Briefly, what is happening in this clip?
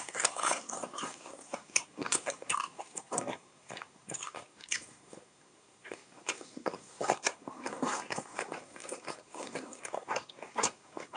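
Close-miked mouth sounds of a person eating spicy braised tofu with rice and dried laver: steady chewing and biting with many short, sharp, irregular wet clicks and smacks.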